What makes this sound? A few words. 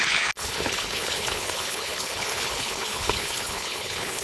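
sizzling pot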